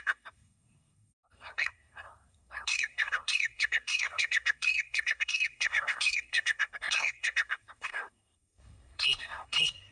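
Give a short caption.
Grey francolin calling.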